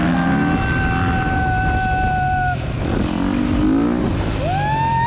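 Dirt bike engines running at speed: one engine is held at a steady high pitch for about three seconds, then backs off, and near the end a sharp rev climbs and falls away, over the lower rumble of other bikes and wind on the microphone.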